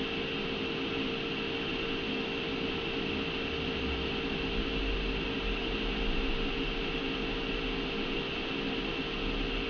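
TIG welding arc on mild steel burning steadily with 309L stainless filler: an even hiss with a steady hum underneath, no breaks.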